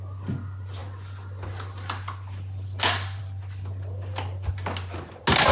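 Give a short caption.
Sharp clacks and knocks of model train track sections being handled, knocked together and set down.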